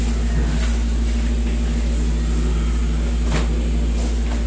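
Steady low hum of a window-type air conditioner running, with a faint click about three and a half seconds in.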